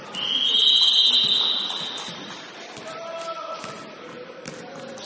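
Referee's whistle, one long steady blast of about two seconds, starting just under half a second in.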